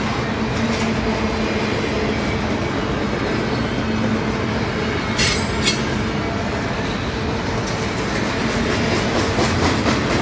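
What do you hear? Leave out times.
Freight train of double-stack intermodal well cars rolling past at a steady speed.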